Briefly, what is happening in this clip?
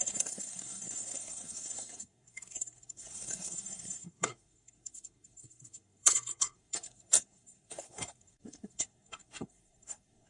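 A hand whisk beating batter in a glass bowl.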